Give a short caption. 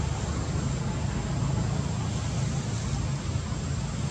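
Steady outdoor background noise: a low rumble under an even hiss, with a thin, high, unbroken whine above it.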